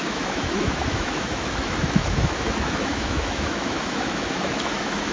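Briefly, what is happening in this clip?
Steady rushing of a stream running over rocks.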